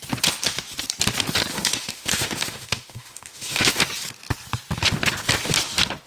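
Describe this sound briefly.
Thin pages of a thick book being turned and flipped by hand, one after another: a fast, continuous run of paper rustles and swishes.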